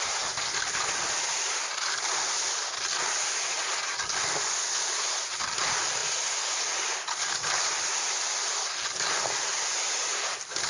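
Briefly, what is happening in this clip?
Steady, loud rushing hiss of a fast slide down a groomed snow slope: snow scraping underfoot and wind over the microphone, with a few sharp knocks along the way.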